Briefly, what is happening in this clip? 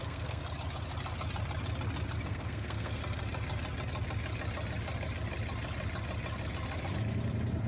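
Hot rod coupe's engine, with two carburettors, running at a low steady idle as the car moves slowly past.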